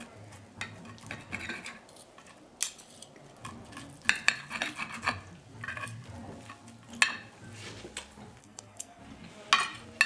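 Steel knife and fork scraping and clinking on a ceramic plate while cutting up a fried breakfast. A handful of sharp clinks stand out over the softer scraping, the loudest about seven and nine seconds in.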